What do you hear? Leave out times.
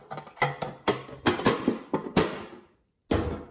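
Yellow M&M's character box being handled and opened.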